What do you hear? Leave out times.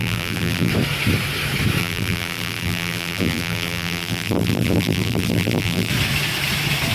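Small waterfalls splashing onto rock and into a pool: a steady rushing hiss, over a steady low hum.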